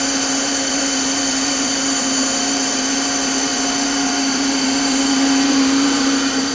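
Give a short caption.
Powered-up YCM Supermax CNC vertical machining center humming steadily: motors and cooling fans running.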